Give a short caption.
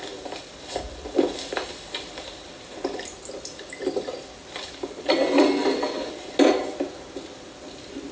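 Coffee poured from a glass carafe into cups.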